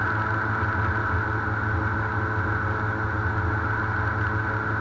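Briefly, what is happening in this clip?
Airboat's engine and large air propeller running loud and steady as the boat travels at speed across shallow water.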